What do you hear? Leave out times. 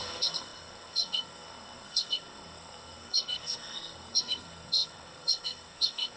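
Fledgling American goldfinch begging for food.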